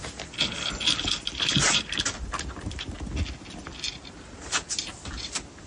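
A cat eating from a dish: faint, irregular clicks and crunches of chewing.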